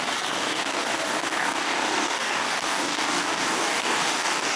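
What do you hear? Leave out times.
Light rain falling on a wet street, with motorbikes and a tuk-tuk passing on the wet road.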